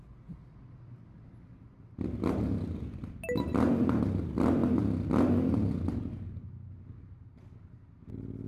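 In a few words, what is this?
motorcycle engine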